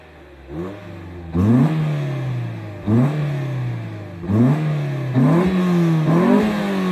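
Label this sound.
car engine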